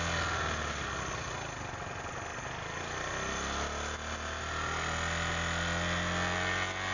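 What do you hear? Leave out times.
TVS Star City 110's single-cylinder four-stroke engine running while its carburettor tuning is adjusted.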